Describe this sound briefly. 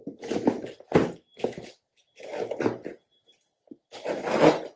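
A cardboard box being handled, its packing tape slit with a knife and its flaps pulled open: a string of short scraping bursts of cardboard noise with a few sharp knocks.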